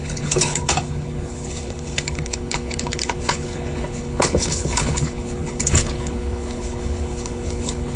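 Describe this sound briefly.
Light, irregular metal clicks and taps as a tool and small parts are handled against a cast Rochester Quadrajet carburetor body.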